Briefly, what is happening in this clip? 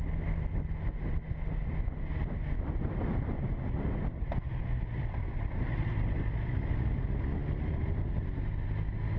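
Motorcycle engine running at a steady cruise on the road, with wind rushing over the onboard microphone.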